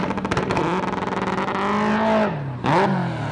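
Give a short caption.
Drag race car engines revved in repeated short throttle blips.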